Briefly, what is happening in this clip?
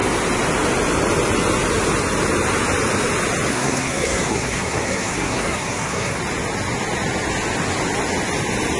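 Sea waves washing onto the shore, a steady rush that swells louder and eases back several times, with wind on the microphone.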